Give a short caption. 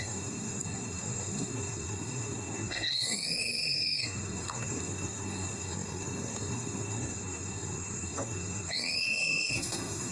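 Black kite calling.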